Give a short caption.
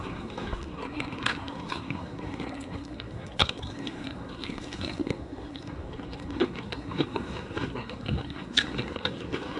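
Close-miked eating of sauce-covered fried chicken drumsticks: biting, tearing and chewing, with frequent sharp mouth clicks and smacks throughout.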